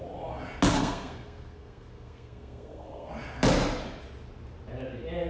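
Two hard punches with the body's weight behind them landing on a handheld impact pad, about three seconds apart, each a sharp smack followed by a short echo.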